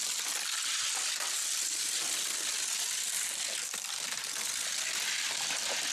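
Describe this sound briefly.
Die-cast 1:64 toy cars, a Johnny Lightning 1929 Model A truck and a Hot Wheels Shoe Box, rolling fast down a gravity race track. Their small wheels on the track make a steady high hiss with scattered faint clicks.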